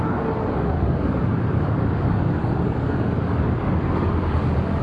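Steady urban street noise from road traffic, a loud, even low rumble with no distinct events standing out.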